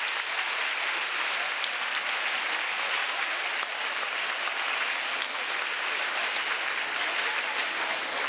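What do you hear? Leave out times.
A large audience clapping steadily.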